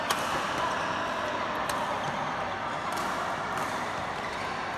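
Badminton rally: four sharp racket-on-shuttlecock hits, one to two seconds apart, over the steady din of a large sports hall.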